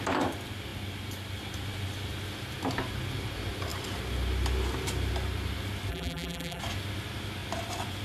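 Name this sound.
knife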